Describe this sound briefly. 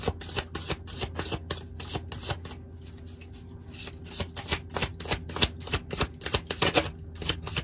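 A deck of tarot cards being shuffled by hand, with rapid riffling and flicking of the cards.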